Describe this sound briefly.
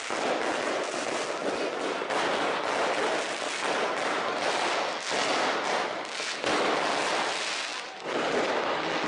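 Fireworks and firecrackers going off all around in a dense, almost unbroken barrage of bangs and crackling.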